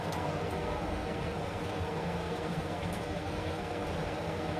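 Steady low background hum of a running machine, even throughout, with a few faint light ticks.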